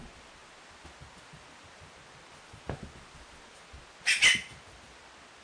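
A thump about two and a half seconds in, then a short, loud, high-pitched double yelp from a small dog about a second and a half later, over a steady hiss.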